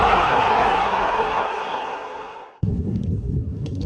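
Static-like hiss from a logo intro's glitch effect, fading out over nearly three seconds. It then cuts suddenly to outdoor ambience with a low rumble.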